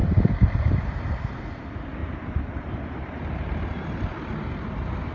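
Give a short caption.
Articulated city bus passing close alongside and pulling away ahead.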